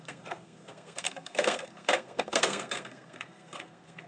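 Hard plastic and metal clicking and knocking as an MP6200 scanner-scale is handled and settled into its metal well in the checkout counter. A run of light clicks, with a few louder knocks in the middle.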